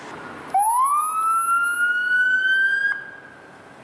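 Police vehicle siren giving one wail: it starts suddenly less than a second in, climbs quickly in pitch, then keeps rising slowly, and cuts off sharply about two and a half seconds later. Steady street noise runs underneath.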